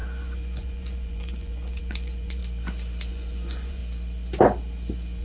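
Hands handling small gel polish bottles on a table: a few faint clicks and taps, then one sharp knock about four seconds in, over a steady low hum.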